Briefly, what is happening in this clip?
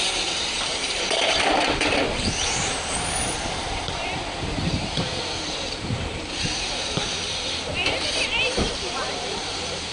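Voices talking in the distance in irregular bursts, with stretches of high hiss and a short rising high whine from electric radio-controlled touring cars running on the track.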